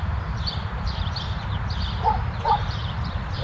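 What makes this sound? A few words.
birds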